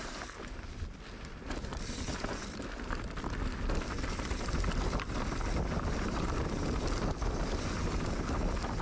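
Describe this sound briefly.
Wind rushing over the camera microphone, mixed with the tyre and frame rattle of a mountain bike riding down a loose, rocky shale trail.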